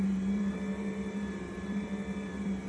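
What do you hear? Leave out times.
Ankarsrum Original Assistant stand mixer running steadily, turning its stainless steel bowl of water and yeast with a steady low hum.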